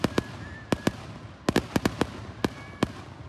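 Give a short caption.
Aerial fireworks display.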